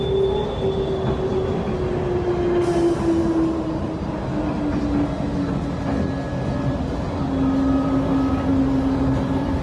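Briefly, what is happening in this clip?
Ride noise inside an automated airport people-mover train (DFW Skylink) running along its elevated guideway: a steady rumble of wheels with a motor whine that falls slowly in pitch.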